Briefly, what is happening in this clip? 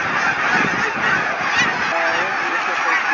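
A huge flock of snow geese calling in flight: a dense, unbroken din of many overlapping goose calls.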